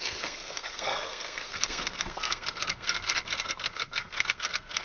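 Water running from a shower, with rapid irregular clicking, several clicks a second, starting about two seconds in.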